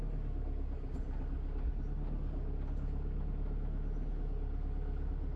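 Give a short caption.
Kubota tractor's diesel engine running steadily, heard from inside the cab as a low rumble.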